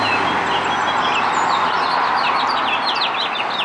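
Small songbirds chirping in quick runs of short, high, falling chirps that grow busier about halfway through, over a steady rushing background noise.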